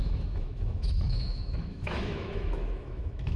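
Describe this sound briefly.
Basketball game on an indoor court: the ball bouncing and thudding on the floor, sneakers squeaking in short high chirps several times, and running footsteps, echoing in a large sports hall.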